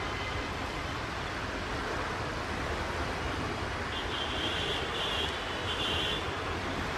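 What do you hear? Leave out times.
EMD GT18L-2 diesel-electric locomotive approaching with a steady low diesel rumble.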